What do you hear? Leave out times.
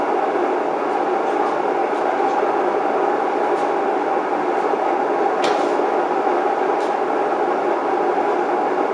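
A steady rushing noise throughout, with a few faint scattered taps.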